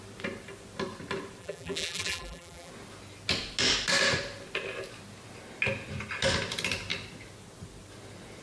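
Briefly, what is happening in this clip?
Scattered clicks, clinks and knocks of a torque wrench and hex bit being handled and fitted to a rifle's action screws as they are undone.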